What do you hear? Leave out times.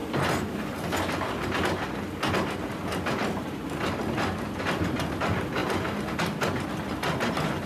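Kobelco hydraulic excavator working: the diesel engine runs under load while the steel bucket scrapes, grinds and knocks against rock, giving many sharp knocks and scrapes.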